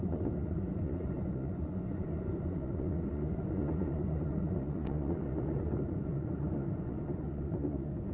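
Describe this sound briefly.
Electric commuter train running, heard from just behind the driver's cab: a steady rumble of wheels on rail.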